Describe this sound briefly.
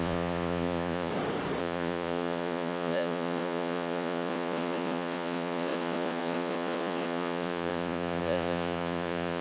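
Steady rushing of a fast-flowing river, with three short, sharp blips on top.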